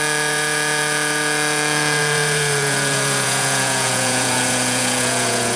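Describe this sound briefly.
Portable fire pump's engine running hard while pumping water through the attack hoses.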